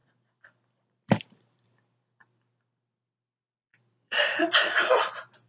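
A man stifling laughter behind his hand. There are a few short puffs of breath, a sharper one just under one and a half seconds in, then a burst of muffled, pulsing laughter for about a second near the end.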